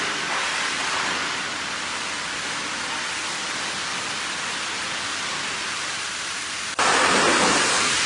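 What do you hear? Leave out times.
Water spraying and splashing on a plastic poultry feeder pan as it is rinsed.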